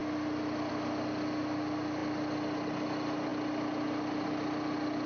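Mobile crane's diesel engine running steadily while it hoists a prefabricated roof section, a constant even hum with no change in pitch.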